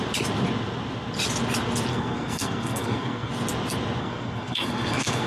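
A baseball card being handled: a few faint, scattered clicks and rustles of card stock, the sharpest one about four and a half seconds in.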